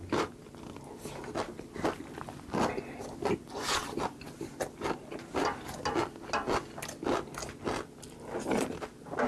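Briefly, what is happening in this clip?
A person chewing mouthfuls of ox-blood hangover soup (seonji haejangguk) and rice with mouth sounds picked up up close.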